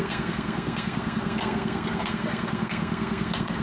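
An engine running steadily with a low, even throb, with sharp clicks every half second or so over it.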